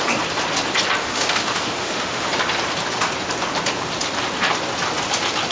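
Several computer keyboards being typed on at once: a patter of irregular key clicks over steady room noise.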